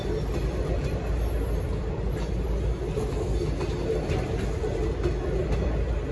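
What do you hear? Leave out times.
Locomotive-hauled V/Line passenger carriages rolling past close by as the train departs.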